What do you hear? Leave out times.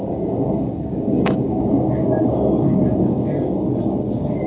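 Steady, distant low rumble of a Boeing 787-9 Dreamliner's jet engines passing high overhead.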